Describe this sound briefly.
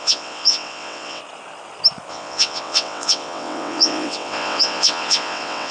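Male European stonechat calling over and over: short high whistles mixed with sharp clicking 'tack' notes, the call that sounds like two stones knocked together.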